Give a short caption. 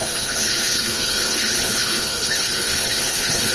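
Water from a bathroom tap running steadily into a ceramic sink, with a shaving brush held in the stream to soak it.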